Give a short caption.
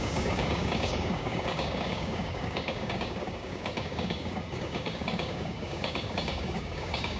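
A train passing close by, its wheels clicking over the rail joints in a fast, even rhythm.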